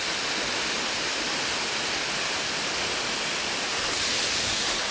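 Steady rush of water pouring over a river weir.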